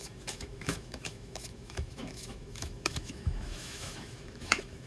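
Magic: The Gathering trading cards being handled and laid on a table: scattered light clicks and flicks, a brief soft rustle of sliding cards a little past the middle, and a sharper click near the end.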